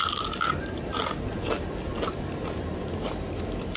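A person biting into a crispy fried piece and chewing it. There is a loud crunch in the first second, another a moment later, then fainter crunches while chewing.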